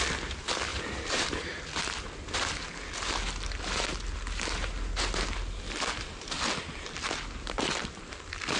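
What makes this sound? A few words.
footsteps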